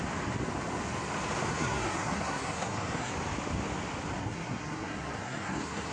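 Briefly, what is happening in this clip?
Steady hiss and rumble of passing traffic on an elevated expressway, with no single car standing out.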